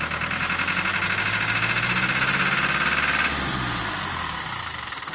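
Toyota four-cylinder turbo diesel truck engine revved up for about three seconds, then falling back toward idle. The owner says it shakes and puts out black smoke under throttle; the mechanic suspects a weak cylinder, leaving it running on three and a half, or dirty injectors.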